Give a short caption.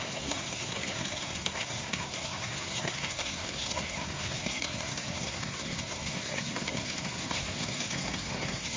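Water running and splashing steadily into a garden pond, an even rushing sound that does not change.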